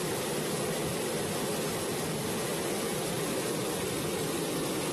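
Small waterfall pouring over rock into a pool: a loud, steady rush of water.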